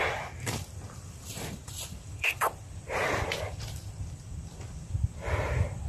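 Hallikar bull snorting, three short forceful breaths a few seconds apart. Two sharp clicks close together, about halfway between the first two breaths, are the loudest sounds.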